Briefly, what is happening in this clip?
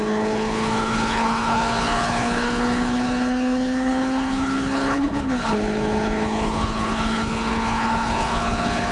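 Race-prepared car's engine heard from inside the cabin, pulling hard on track.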